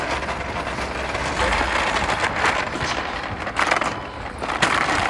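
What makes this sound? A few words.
shopping trolley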